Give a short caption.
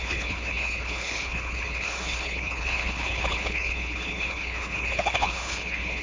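Barn owls in the nest hissing: a few short raspy hisses.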